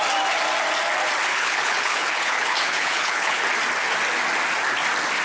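Audience applauding steadily, with a voice briefly heard over the clapping at the start.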